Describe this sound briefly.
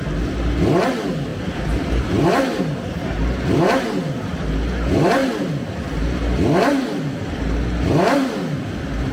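BMW M1000RR superbike's inline-four engine revved in quick throttle blips.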